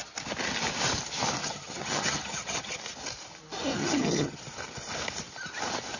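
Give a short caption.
Zipper on a nylon carry bag pulled closed in several rasping strokes, each rising and falling in pitch with the pull, with fabric rustling as the packed bag is squeezed shut.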